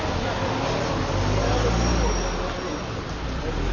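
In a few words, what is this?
vehicle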